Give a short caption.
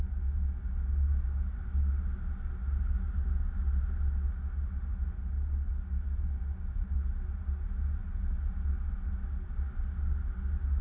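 Steady wind rumble from the airflow over an action camera's microphone in paraglider flight.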